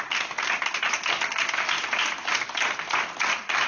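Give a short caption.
Small group of people applauding, a dense, steady patter of hand claps.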